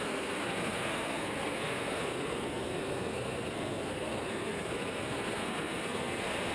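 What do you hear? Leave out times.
Steady rush of airflow and engine noise from an Airborne XT Tundra weight-shift microlight trike in cruise flight, as heard from a camera mounted on its wing.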